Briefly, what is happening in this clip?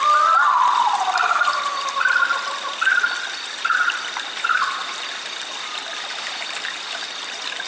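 Steady trickle of water in a pond.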